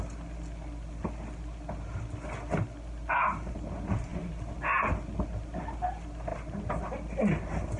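A comforter and sheets being handled on a bed: rustling fabric with scattered soft knocks, and two short, louder bursts of noise about three and four and a half seconds in.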